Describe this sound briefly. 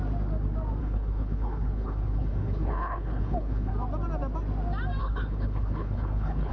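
A boat's engine running with a steady low hum.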